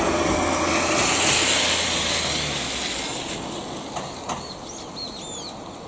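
A vehicle's rumble with a low hum, loudest at the start and fading away over several seconds; from about halfway in, small birds chirp.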